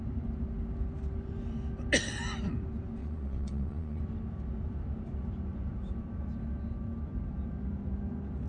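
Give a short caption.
Steady road rumble and engine hum heard from inside a moving vehicle.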